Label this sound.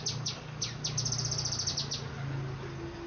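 leafbird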